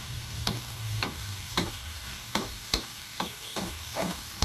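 A pork stir-fry with freshly added green chilies sizzles in a pan while a utensil stirs it, knocking against the pan about twice a second.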